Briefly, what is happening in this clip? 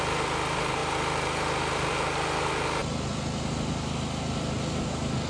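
A steady engine hum from a vehicle idling.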